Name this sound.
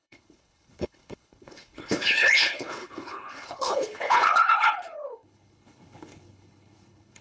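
cat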